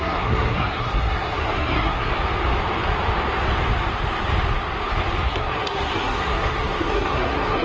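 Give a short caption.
Steady rush of wind on a handlebar-mounted camera's microphone, with road bike tyre noise, while riding in a fast group.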